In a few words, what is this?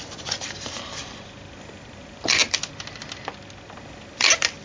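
hole punch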